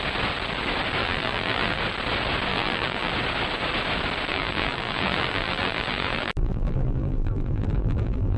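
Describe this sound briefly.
Loud, steady hiss of static on a security camera's audio track.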